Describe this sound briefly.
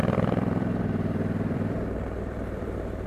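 2021 Honda Africa Twin 1100 DCT's parallel-twin engine on its stock exhaust, running under way.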